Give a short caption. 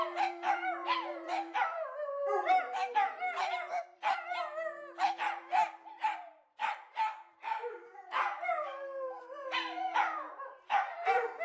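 Dogs howling over and over in long, wavering howls, broken by sharp yips and barks.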